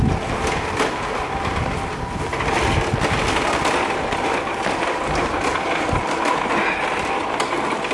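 Outdoor city street ambience: a steady low rumble with many small clicks and knocks and a faint steady tone, like a train or traffic running nearby.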